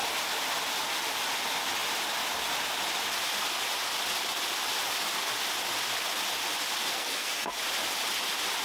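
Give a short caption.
Steady rush of water pouring over a waterwheel, with sharp knocks of a mallet driving a wooden stake into the ground.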